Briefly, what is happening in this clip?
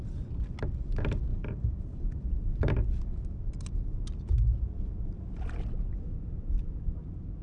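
Scattered clicks and knocks of fishing tackle being handled in a plastic kayak, over a steady low rumble.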